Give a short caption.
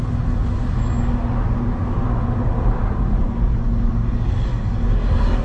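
A motor vehicle's engine running with road noise while driving on city streets: a steady low hum that holds its pitch.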